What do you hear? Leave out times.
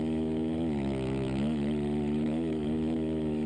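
Dirt bike engine heard from on board, revving hard with its pitch rising and falling through throttle and gear changes.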